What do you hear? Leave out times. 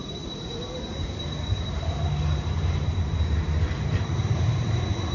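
Hiroshima Electric Railway 5000-series Green Mover low-floor tram running past on its rails.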